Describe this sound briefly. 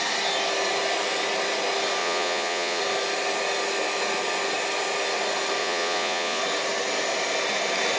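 Small handheld vacuum with a brush nozzle running steadily as it sucks coffee grounds off a disassembled espresso grinder.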